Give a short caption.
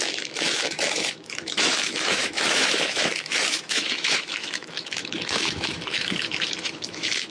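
Plastic packaging, a poly mailer and a clear plastic bag, crinkling and rustling as it is handled by hand, in irregular spells that come and go.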